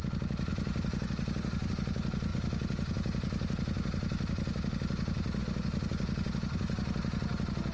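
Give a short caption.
Ducati motorcycle's twin-cylinder engine idling steadily at the roadside.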